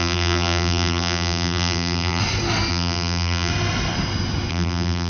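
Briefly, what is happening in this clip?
Gaui Hurricane 425 electric RC helicopter in flight.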